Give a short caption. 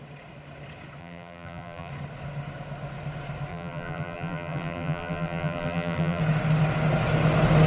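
A CC 201 diesel-electric locomotive hauling a passenger train approaches and passes close by.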